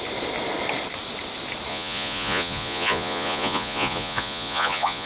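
Steady high-pitched chorus of singing insects, with faint scattered clicks and a few soft taps.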